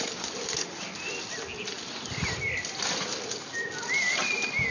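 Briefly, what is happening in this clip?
Leaves and branches rustling, with several sharp cracks of twigs as a person climbs up into a leafy tree. Birds chirp in short calls in the background.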